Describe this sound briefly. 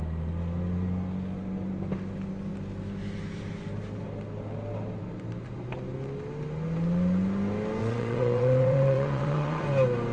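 Car engine running at low, fairly steady revs.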